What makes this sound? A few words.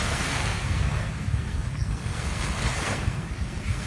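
waves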